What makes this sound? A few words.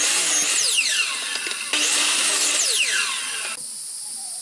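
power tools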